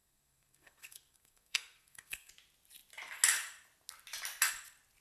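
Hard plastic M&M-shaped slime container cracked open with a few sharp clicks, the loudest about two seconds in, then blue slime pulled out of the shell with two longer sticky, crackling noises.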